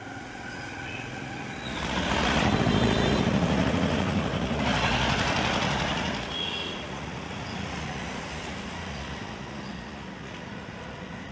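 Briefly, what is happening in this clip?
Street traffic: a motor vehicle passes close by.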